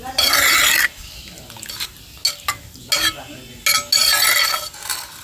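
A metal spoon stirring dried fish soaking in water in a clay bowl: two stretches of scraping and swishing, with a few sharp clinks of the spoon against the earthenware between them.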